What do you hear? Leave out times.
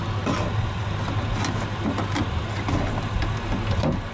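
Scattered clicks and knocks of a freshly washed part being fitted back into place by hand, over a steady low hum.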